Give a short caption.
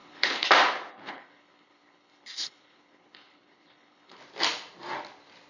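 Small metal bolts and nuts clinking and rattling as they are picked from a loose pile and fitted by hand, with parts knocked on a workbench: a string of short clattering bursts and clicks.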